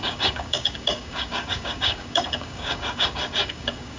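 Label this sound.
file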